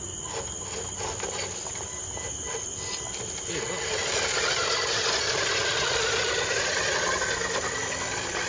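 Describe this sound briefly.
Small electric RC scale rock crawlers working over rocks: irregular knocks and clicks from tyres and chassis striking stone, and stretches of motor and gear whine as they climb. A steady thin high-pitched tone runs underneath.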